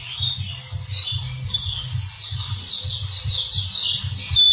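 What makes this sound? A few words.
songbird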